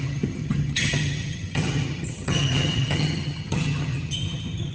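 A basketball bouncing on a hardwood gym floor about five times at irregular intervals, roughly once a second, with short high squeaks of sneakers on the court in between.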